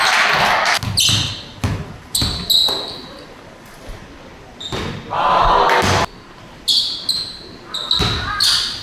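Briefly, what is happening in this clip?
Basketball dribbled on a hardwood court floor during a one-on-one game, a run of sharp bounces with sneakers squeaking between them.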